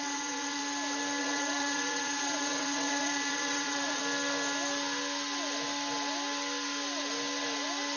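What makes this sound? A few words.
CNC spindle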